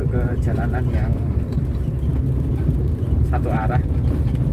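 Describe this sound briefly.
Cabin sound of a 2007 Daihatsu Terios TX on the move.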